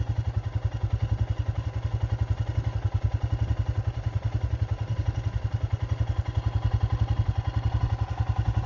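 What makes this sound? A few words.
engine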